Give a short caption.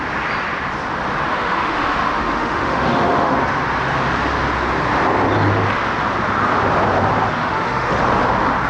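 City street traffic: a steady hum of road noise with cars passing by one after another, each swelling and fading.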